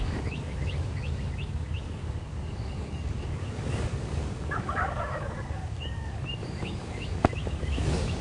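Distant Rio Grande wild turkey gobbler gobbling once from the roost, faint, about four and a half seconds in, with small birds chirping repeatedly in the background and a single sharp tick near the end.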